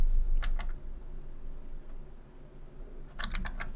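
Computer keyboard typing: two keystrokes about half a second in, a pause, then a quick run of keystrokes near the end.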